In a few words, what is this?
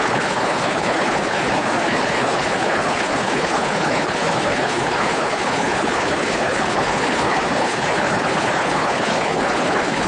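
rain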